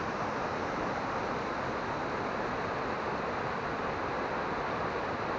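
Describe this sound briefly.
Mountain stream rushing over small rocky cascades.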